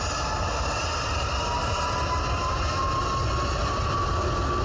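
Jet engines of an Airbus A330 (Rolls-Royce Trent 700s) running at high power on the runway, a deep rumble under a whine that rises slowly in pitch as they spool up for the takeoff roll.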